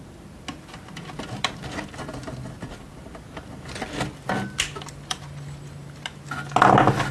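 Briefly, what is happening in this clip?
Diagonal cutters snipping and prying at solder joints and pins on a circuit board to break the metal away: irregular sharp clicks and snaps, with a few louder snaps spread through.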